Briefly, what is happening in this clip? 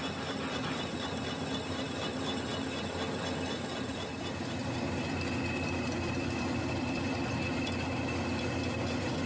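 Metal lathe running while a boring tool cuts inside a steel hub's bore.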